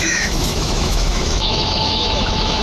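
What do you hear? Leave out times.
Open-air farm ambience of steady rushing noise with a few short bird calls, which sound like crows cawing.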